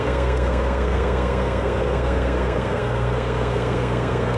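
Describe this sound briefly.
Cat 304D mini excavator's diesel engine running steadily under load as the boom, bucket and tracks are worked, with a steady tone over the engine's low drone.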